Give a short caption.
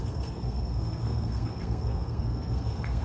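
Crickets trilling in one high, unbroken tone, over a low rumble.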